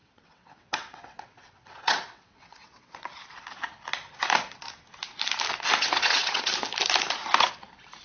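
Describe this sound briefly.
Blind box packaging being opened by hand: wrapping being torn and crinkled.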